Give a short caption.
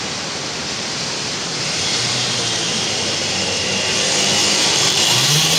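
Surf washing around the hull.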